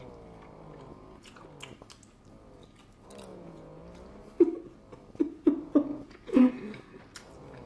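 A person chewing slices of roast turkey with wet mouth clicks and lip smacks, most of them from about halfway through. Between them come long, gliding hummed 'mmm' sounds.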